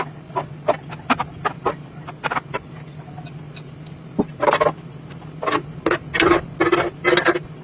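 Irregular light clicks and taps of a kitchen utensil against cookware while lasagne is layered in a baking dish, with a few fuller knocks in the second half, over a faint steady hum.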